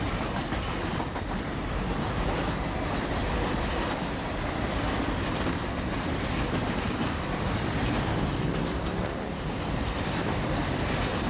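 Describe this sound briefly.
Freight train of boxcars rolling steadily past, with the steady noise of its steel wheels on the rails and repeated clicking as the wheels cross the rail joints.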